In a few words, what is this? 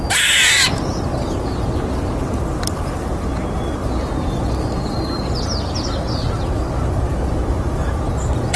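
squirrel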